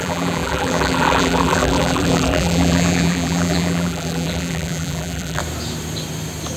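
A low engine hum swells about half a second in and fades away over the next few seconds: a vehicle passing. Faint insect chirps sound throughout.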